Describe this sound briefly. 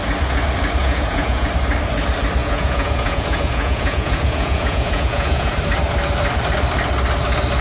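Keck-Gonnerman steam traction engine running steadily with a quick, regular beat over a low rumble.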